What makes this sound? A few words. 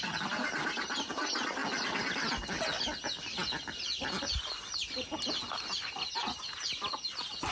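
chicken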